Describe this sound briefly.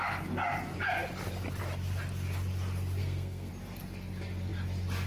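Four-month-old Rottweiler puppies yipping in play.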